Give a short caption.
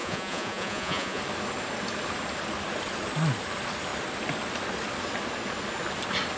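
River water flowing, a steady even rush, with a few faint clicks scattered through it.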